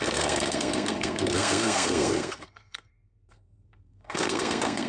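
Old Craftsman two-stroke gas chainsaw firing up and revving for about two and a half seconds, then stopping, then firing again briefly near the end. It will not keep running, which the owner puts down to trouble with its carburettor and choke.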